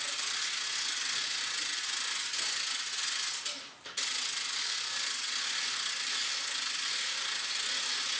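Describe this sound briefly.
Hand winch on a bale-lifting trailer being cranked, its ratchet and gears clicking in a fast steady run as it raises a round bale.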